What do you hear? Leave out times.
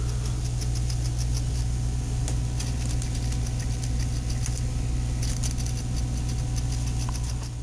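Steady low machine hum.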